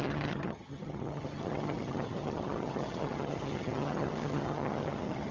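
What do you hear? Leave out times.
Loud wind rushing and buffeting over the microphone from the open window of a moving train, with the train's running noise underneath.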